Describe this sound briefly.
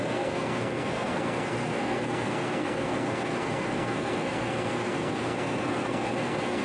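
Steady loud drone of running ventilation fan machinery, a constant rush with a few steady tones held in it.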